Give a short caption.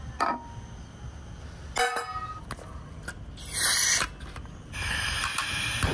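Portable butane camping stove.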